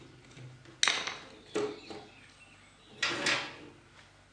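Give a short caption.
Handling noise from a contactor and its wires being worked at a plastic switch box on a metal machine body: four sharp plastic-and-metal knocks and clicks.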